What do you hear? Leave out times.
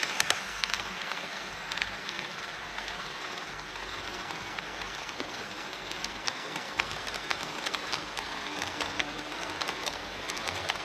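HO scale model trains running over a model truss bridge.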